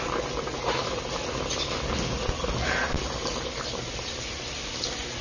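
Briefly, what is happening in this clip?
7-Up soda poured from a glass bottle into a metal pot of pork, a steady trickling and fizzing of liquid.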